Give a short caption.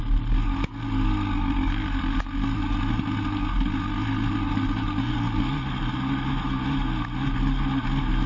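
Enduro dirt bike engine running on a trail ride, the revs rising and falling with the throttle.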